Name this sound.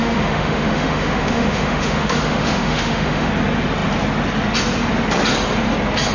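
background rumble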